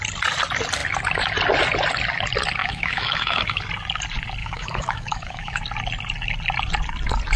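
Shallow running water trickling and gurgling through a small muddy channel in a rice field, with many small splashes, cutting off suddenly near the end.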